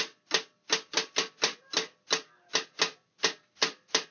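Drumsticks tapping quickly on a child's makeshift kit of hand drums and toy percussion: a fast, uneven run of sharp, clicky strikes, about four or five a second.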